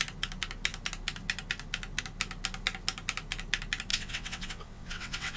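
Typing on a Keychron Q1 75% mechanical keyboard with an aluminium case and Gateron Phantom Brown tactile switches. It is a steady run of key clacks, several a second, with a short pause about four and a half seconds in.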